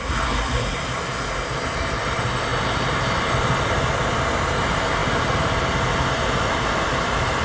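Glassworking bench torch flame running with a steady hiss over a low rumble, coming up just after the start and holding even.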